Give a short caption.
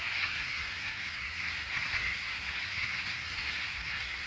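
Yamaha FJR1300 motorcycle under way: wind rushing over the microphone with the low drone of the inline-four engine and road noise underneath.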